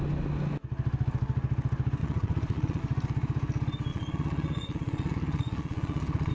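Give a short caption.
Small motorcycle engine of a tricycle running steadily under way, with road noise.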